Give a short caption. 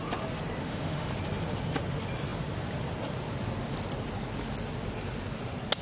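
Steady low outdoor rumble with a thin, steady high hum above it, broken by a few sharp clicks.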